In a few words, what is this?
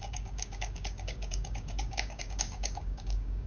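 flour sifter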